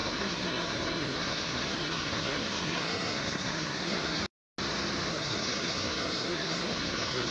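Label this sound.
fire engine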